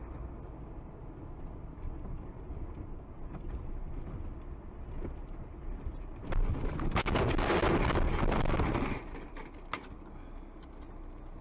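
Steady vehicle and road noise on a snowy road. About six and a half seconds in comes a loud crash with scraping and smashing that lasts about two and a half seconds, as a sliding truck hits the vehicle. A single sharp knock follows about a second later.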